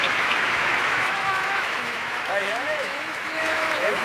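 Large audience applauding, a dense, even clapping that eases off slowly, with faint voices coming through in the second half.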